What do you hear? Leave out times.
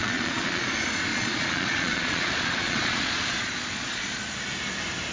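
An Intercity train hauled by a DB Class 101 electric locomotive passing on the line.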